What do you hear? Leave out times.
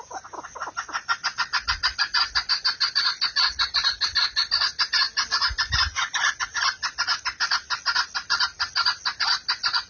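Female chukar partridge calling.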